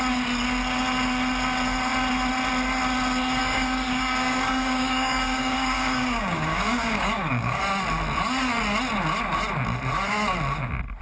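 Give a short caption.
Motor of a radio-controlled scale catamaran, heard close up from the boat's own deck, running hard over choppy water.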